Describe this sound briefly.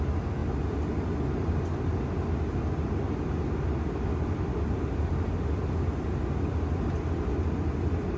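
Steady in-flight cabin noise of a CRJ-900 regional jet on its approach: a constant low rumble of airflow and the two rear-mounted turbofan engines, heard from inside the cabin.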